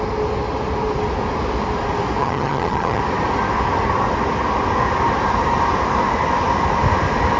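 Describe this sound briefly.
Chinese high-speed train running at speed.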